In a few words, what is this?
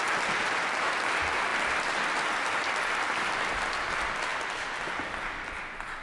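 applause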